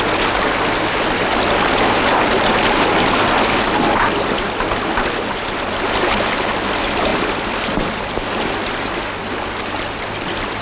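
Steady rushing and splashing of sea water, swelling and easing slowly, with a few small knocks.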